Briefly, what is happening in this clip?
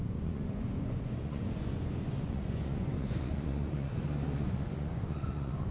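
Diesel engine idling steadily, over passing motorcycles and street traffic.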